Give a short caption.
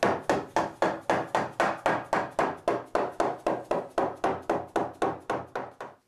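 Rubber mallet knocking a cherry breadboard end onto the tabletop's tenon to seat it.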